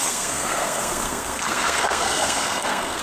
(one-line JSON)
{"title": "Kissamos, Crete, sea and sand", "date": "2019-04-30 12:35:00", "description": "om the seashore, waves playing with stones and sands", "latitude": "35.51", "longitude": "23.63", "altitude": "2", "timezone": "Europe/Athens"}